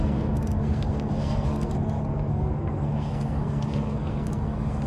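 Steady low outdoor rumble with a faint steady hum underneath and a few faint ticks.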